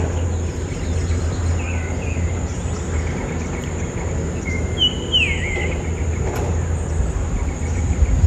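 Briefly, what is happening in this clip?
Distant Komatsu hydraulic excavator's diesel engine as a steady low drone, under a steady high insect buzz.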